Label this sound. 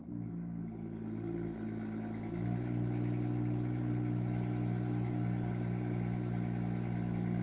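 car engine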